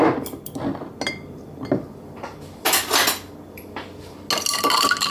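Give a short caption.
Hard knocks and clicks on a countertop as a syrup bottle is set down.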